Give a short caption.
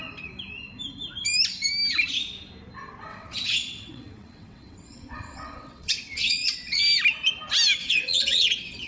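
Oriental magpie-robin (kacer) singing: repeated bursts of quick whistled and chattering phrases with short pauses between them.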